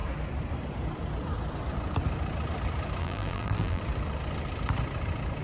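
Steady low outdoor background rumble, with three short sharp clicks spread through the middle of it.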